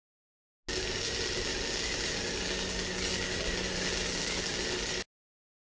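A machine running steadily, a dense noisy whir with a faint hum. It cuts in abruptly about half a second in and cuts off just as suddenly before the end.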